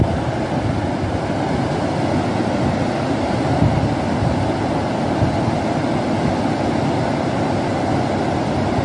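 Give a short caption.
Water rushing steadily over a low weir and through concrete blocks in a shallow river.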